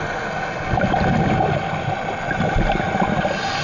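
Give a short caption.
Scuba breathing recorded underwater.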